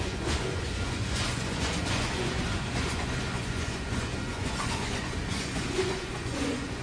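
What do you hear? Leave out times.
Freight train of boxcars and lumber flatcars rolling steadily past, a continuous rumble with the wheels clicking over the rail joints.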